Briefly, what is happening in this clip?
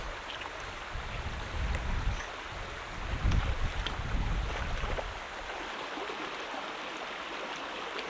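Shallow stream running over rocks, a steady rush of water.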